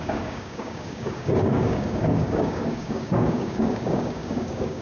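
Thunderstorm: steady rain with thunder rumbling, swelling loudest about one and a half seconds in and again at about three and a half seconds.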